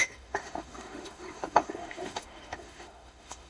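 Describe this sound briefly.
Steel bearing races clinking and knocking against each other and against a steel bench vise as they are handled and clamped.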